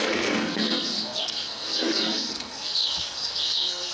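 Small birds chirping and twittering over and over in high, quick notes. A soft rush of lower noise rises in the first second and again about two seconds in.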